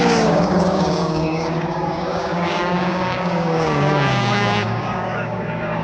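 Stock car engines at racing speed as the cars pass on an oval track, the engine note falling in pitch as they go by, most clearly about four seconds in.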